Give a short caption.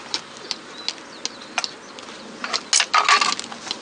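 Handling noise.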